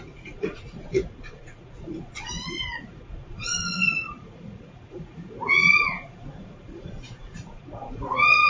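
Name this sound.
kitten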